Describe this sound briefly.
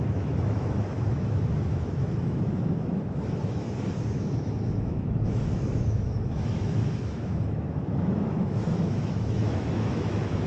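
Freefall wind rushing over the camera microphone during a wingsuit flight: a loud, steady rush.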